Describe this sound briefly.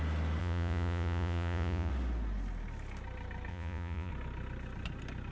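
Kioti DK40SE compact tractor's diesel engine running steadily at high revs.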